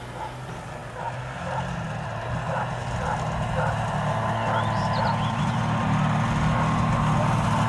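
Snowmobile engine running steadily, its hum growing louder as the machine approaches through brush.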